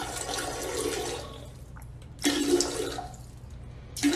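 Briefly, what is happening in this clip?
Toilet flushing.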